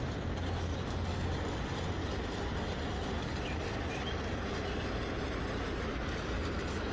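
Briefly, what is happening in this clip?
Steady outdoor background rumble, low and even.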